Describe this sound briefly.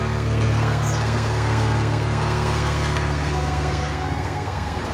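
Low, steady engine hum from a boat running at the dock.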